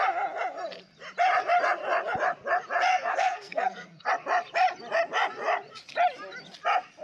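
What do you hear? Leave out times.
Dogs barking hard and repeatedly at a herd of nilgai antelope to drive it off.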